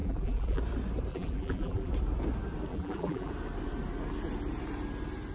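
Car engine running close by, a steady low rumble.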